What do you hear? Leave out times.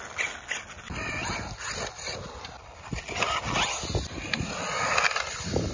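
Arrma Typhon 6S RC buggy's brushless electric motor whining, rising and falling in pitch as the buggy accelerates and slows at speed.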